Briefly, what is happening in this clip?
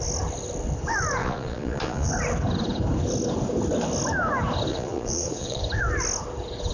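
Waterhole bush ambience.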